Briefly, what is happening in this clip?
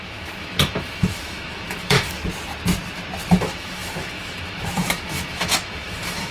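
A taped cardboard shipping box being opened by hand: cardboard scraping and rustling, with a few short sharp knocks as the flaps are pulled apart.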